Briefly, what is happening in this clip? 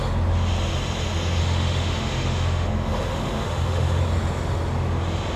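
Sponson (inflatable side tube) of a Nautiraid Grand Narak 550 folding kayak being blown up through its inflation tube.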